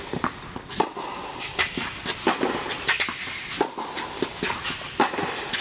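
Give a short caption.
Tennis rally in an indoor hall.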